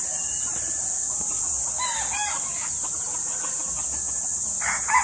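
Filipino native chickens: a few short, softer calls about halfway through, then a rooster crows loudly near the end, the crow running on past it.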